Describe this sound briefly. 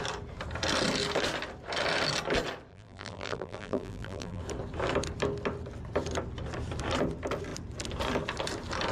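Steel transport chain rattling, scraping and clinking as it is pulled across a flatbed trailer's deck and rail by gloved hands.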